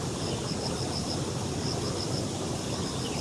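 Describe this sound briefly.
Steady rushing ambient noise with no distinct events.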